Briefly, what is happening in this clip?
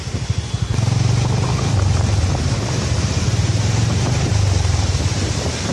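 Loud, steady roar of a large waterfall, rushing white water with a deep rumble.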